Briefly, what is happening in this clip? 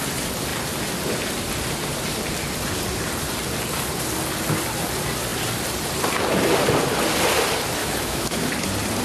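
Steady rushing hiss of water.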